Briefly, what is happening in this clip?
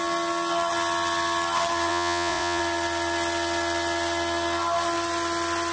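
CNC vertical milling machine cutting aluminium under flood coolant: a steady whine of the spindle and cutter at several pitches over a hiss of coolant spray and flying chips. The tone dips briefly a few times.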